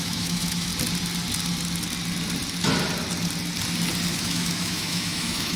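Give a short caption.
GETRA spoon-wrapping machine running, packing plastic cutlery in film.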